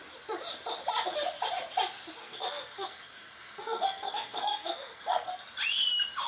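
A baby laughing in two runs of quick, choppy giggles with a short pause between them, ending in a high-pitched squeal.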